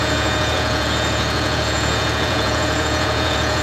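Tractor engine running steadily under load, heard from inside the cab while it pulls a seed drill during sowing.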